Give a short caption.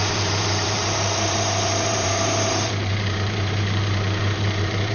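Benchtop wood lathe running with a steady motor hum while a skew chisel cuts the spinning wood.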